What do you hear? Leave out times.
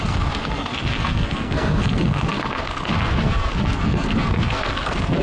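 Wind buffeting the camera's microphone while it moves along a gravel path: a loud, uneven low rumble that surges and eases.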